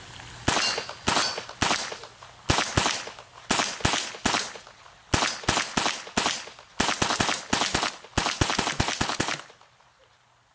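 Rapid semi-automatic .22 LR gunfire from a Kel-Tec PLR-22 pistol: about thirty sharp shots in quick strings, starting about half a second in and getting faster toward the end before stopping shortly before the end.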